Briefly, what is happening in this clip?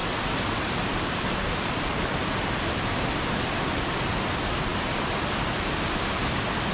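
Waterfall pouring onto boulders into a pool: a steady, unbroken rush of water.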